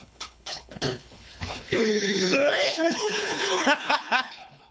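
Hard laughter, loud from about two seconds in, mixed with groaning and coughing from a man reacting to a foul-tasting jelly bean.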